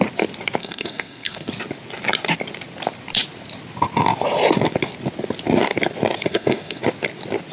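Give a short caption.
A person biting and chewing dry lumps of edible clay close to the microphone: irregular sharp crunches and crackles.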